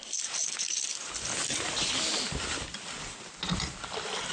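Gear-handling noise on a bass boat: rustling and light clicks as a lipless crankbait is hooked up on the baitcasting rod, then a few knocks about three and a half seconds in as the bow trolling motor's cord is pulled.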